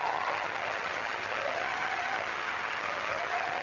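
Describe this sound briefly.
Theatre audience applauding steadily.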